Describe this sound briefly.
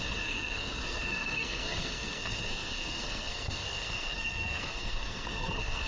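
Cicadas singing in a steady, high-pitched chorus that swells and eases in waves, with a few faint clicks.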